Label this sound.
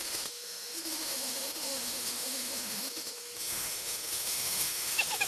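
rotary tool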